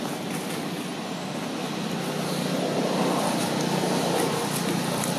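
Steady hum of a motor vehicle's engine, which grows a little louder about halfway through as the vehicle nears.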